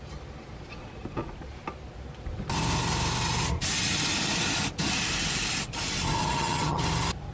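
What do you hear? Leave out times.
Grey primer sprayed onto plastic scale-model truck parts in long hissing bursts with brief breaks.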